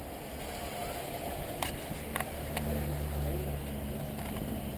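A motor running with a low steady hum that swells about halfway through, with a few light clicks.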